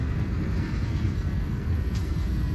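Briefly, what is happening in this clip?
Loaded covered hopper cars of a long freight train rolling past: a steady, loud rumble and clatter of steel wheels on the rails, with a few brief high squeals.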